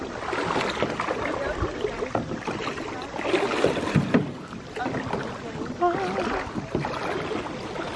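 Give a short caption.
Kayak paddles dipping and splashing, with water sloshing against the hull of a clear kayak, in an uneven run of strokes.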